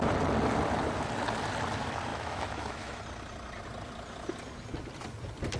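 Audi estate car driving up and slowing to a stop, its engine and tyre noise loudest at first and fading away, with a few small clicks near the end.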